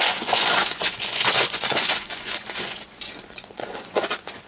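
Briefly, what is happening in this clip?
A cardboard parcel being slit along its edges with a box cutter and torn open, with paper packaging crinkling.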